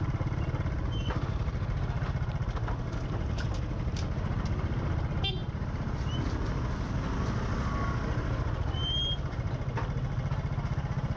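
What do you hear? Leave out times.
Street market ambience over a steady low rumble: motorbike engines running and passing, with faint background voices and scattered clicks and knocks.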